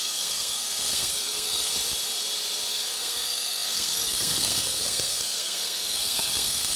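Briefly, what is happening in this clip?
Three-phase electric walk-behind floor saw cutting 75 mm deep into a concrete floor with a water-cooled diamond blade: a steady, loud, high-pitched running and grinding.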